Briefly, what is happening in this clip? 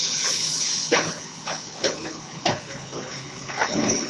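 Pneumatic assembly machine for glass-door floor springs cycling.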